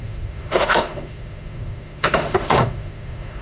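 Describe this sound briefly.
A few short clicks and clacks of small plastic and metal parts being handled on a work table while a laser engraver's module is taken apart.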